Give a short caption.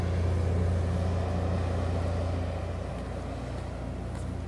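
A steady low diesel hum from the large moored ferry's engines, running throughout. Over it, an Inspector+ Geiger counter chirps at scattered, irregular moments, a couple of dozen times. Each chirp is one detected count at a background level of about 0.1 µSv/h.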